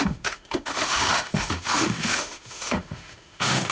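Snow shovel digging into deep fresh snow and tossing it out of a boat: a series of irregular crunching scoops and scrapes.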